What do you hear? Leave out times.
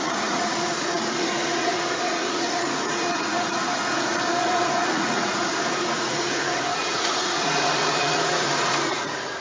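Hoover Preferred upright vacuum, fitted with a new-old-stock replacement motor and a single-row brush roll, running steadily over carpet: airflow rush with a steady motor tone.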